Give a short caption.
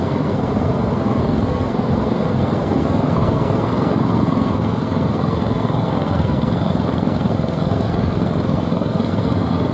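Motorized wooden outrigger fishing boat's engine running steadily as the boat motors past.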